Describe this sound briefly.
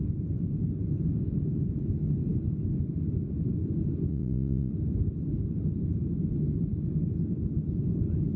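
Boeing 737-700 cabin noise through the takeoff roll into the initial climb: the CFM56-7B turbofans at takeoff thrust and the rush of air over the fuselage make a steady, loud low rumble.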